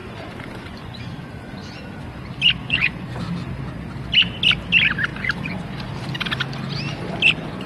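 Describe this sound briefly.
Pet budgerigars bathing.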